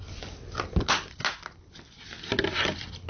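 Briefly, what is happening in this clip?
A plastic Blu-ray case and its cardboard slipcover being handled.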